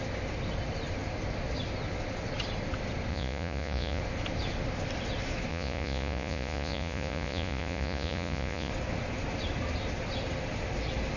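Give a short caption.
Outdoor background ambience: a steady low rumble that swells a few times.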